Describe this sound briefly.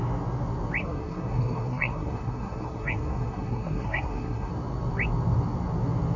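Uniden R8 radar detector's Ka-band alert.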